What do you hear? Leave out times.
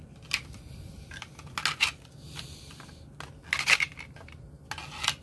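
Irregular light clicks and knocks of thin 3D-printed plastic bowls being lifted off a metal flex build plate and stacked into one another, over a steady low hum.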